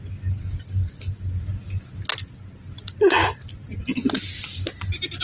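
A sheep bleats once, loudly, about three seconds in, with a few sharp clicks and short scrapes before and after it.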